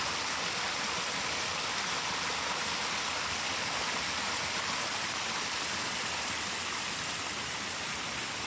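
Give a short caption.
Small waterfall: mineral spring water splashing steadily down stepped terraces into a shallow pool, an even rushing hiss.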